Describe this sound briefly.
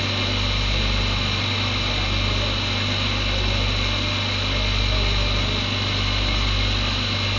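Electric motor-driven grinding wheel of a stone-inlay workshop running steadily, a low hum with a steady high whine and hiss, the wheel spinning without stone pressed to it.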